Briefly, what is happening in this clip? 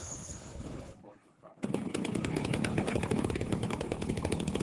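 Large-scale radio-control P-51 Mustang model's propeller engine running steadily.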